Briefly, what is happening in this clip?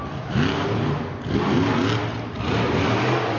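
Vendetta monster truck's engine revving hard in repeated throttle bursts, its pitch climbing and dropping again several times as the truck drives and turns on the dirt.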